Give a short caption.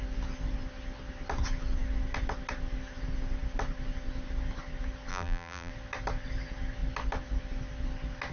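Scattered, irregular clicks from working a computer, about twenty of them, some in quick pairs, over a faint steady electrical hum.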